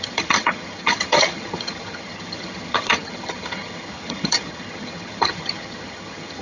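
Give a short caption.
Scattered clicks and light metallic clinks of tools and small parts being handled while a chainsaw's pull-start assembly is taken apart.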